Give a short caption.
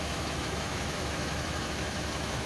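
Ford Transit van's engine idling steadily, a constant low hum under an even hiss.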